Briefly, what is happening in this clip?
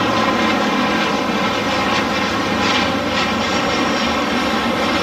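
Bombardier Dash 8 Q400 turboprop airliner flying low on landing approach, its two turboprop engines and propellers giving a steady drone with a low hum.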